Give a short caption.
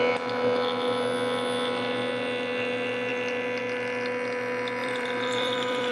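Jointer running with a steady hum while a board is face-jointed over its cutterhead. There are two cutting passes.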